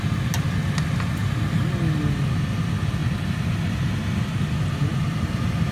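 A steady low hum, with a few light clicks about half a second and a second in.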